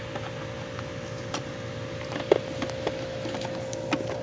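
Scattered light clicks and taps of a small plastic toy figurine being handled and knocked against a plastic playset, over a steady faint hum.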